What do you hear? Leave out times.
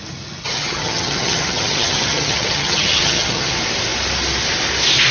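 Shower water running.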